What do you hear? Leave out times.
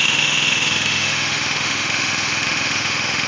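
Small portable engine-driven water pump (WP30) running steadily, drawing water from a well.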